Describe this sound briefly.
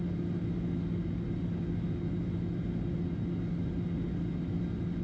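Steady cabin noise inside a jet airliner on descent: a constant rumble of engines and airflow.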